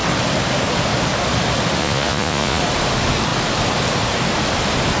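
Steady rushing of flowing water, an even hiss with no distinct splashes or knocks.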